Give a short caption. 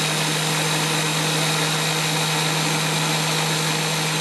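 Electric drill mounted in a drill stand running at a steady speed with a constant hum while it bores 3 mm LED holes in a plastic-coated panel.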